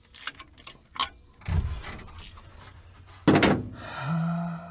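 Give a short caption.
Hand tools clicking and clanking on the engine as a ratchet and spark plug are handled.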